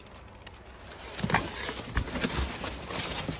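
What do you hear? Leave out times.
Plastic bags, bubble wrap and cardboard rustling and crinkling as dumpster rubbish is rummaged through by hand, with several sharper crackles and knocks.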